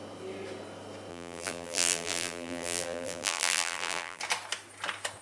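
Irregular clatter and rustle of objects being handled, over a steady low hum that stops about three seconds in.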